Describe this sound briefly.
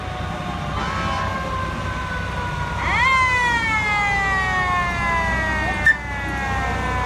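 Fire truck siren sliding slowly down in pitch.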